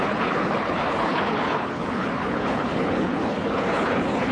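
Steady jet engine noise from four F-16 Fighting Falcon fighters flying in formation, a continuous rushing sound without distinct events.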